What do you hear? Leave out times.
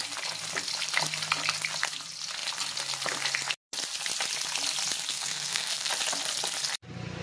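Small whole fish frying in hot oil in a wok.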